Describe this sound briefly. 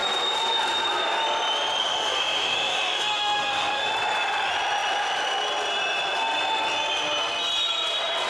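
Basketball game sound in an indoor sports hall: a ball bouncing on the hardwood court over the hubbub of spectators' voices.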